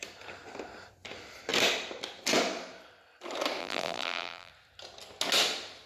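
Thomas & Friends Wood Rosie toy engine rolling along a plastic playset track, clattering in about five separate bursts with short pauses between.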